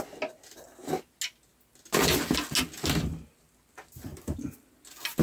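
Old Wilson Staff golf irons being handled and lifted out of a cardboard box: scattered light clinks and rustling, a busier stretch of clatter in the middle, and one sharp knock near the end.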